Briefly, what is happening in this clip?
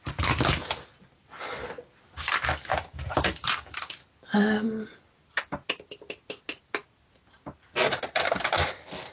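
Hands rummaging for Stampin' Blends marker pens and setting them down on the craft table: irregular bursts of rustling and plastic clatter.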